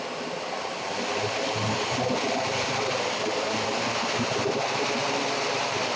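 Homemade quadcopter's four brushless motors and propellers spinning on the ground at part throttle, a steady whir that grows louder about one and a half seconds in as the throttle comes up.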